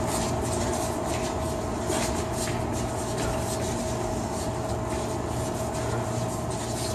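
Boxers' sneakers shuffling and scuffing on a hard ring floor during sparring, with a few faint taps, over a steady hum.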